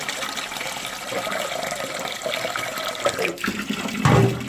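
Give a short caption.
Tap water pouring from the faucet into a stainless steel pot, splashing onto the water already in it as the pot fills.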